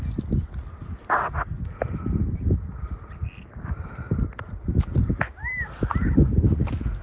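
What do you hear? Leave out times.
Footsteps crunching irregularly on a dirt and mud shoreline.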